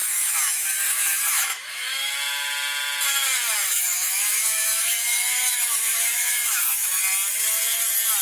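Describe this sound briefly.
Dremel rotary tool with a small saw blade cutting through brittle clear plastic: a high whine that sags in pitch each time the blade bites into the cut and climbs back as it eases off, over and over.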